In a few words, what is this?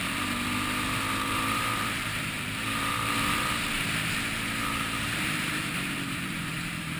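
dirt bike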